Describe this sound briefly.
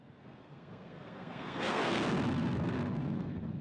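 F-16 Fighting Falcon's jet engine in afterburner on its takeoff roll.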